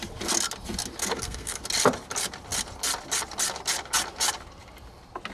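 Small ratchet wrench clicking as it backs out a 10 mm bolt holding the fuel rail bracket, a run of sharp clicks that settles into about four a second and stops near four and a half seconds in.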